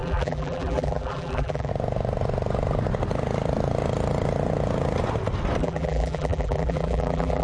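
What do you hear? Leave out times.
The 212 cc gas engine of a motorized bicycle running steadily while under way, mixed with wind rushing over the microphone.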